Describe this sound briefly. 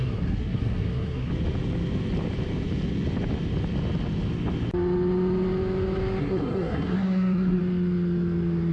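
Sport-bike engines and wind rush heard from an onboard camera while riding at road speed.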